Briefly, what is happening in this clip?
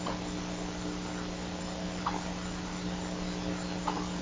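Steady electrical hum on the audio feed.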